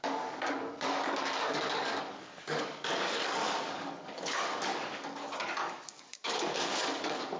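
Long sheet-steel body panel clanging, rattling and scraping as it is handled and set against the car body on the frame table, with a brief pause about six and a half seconds in.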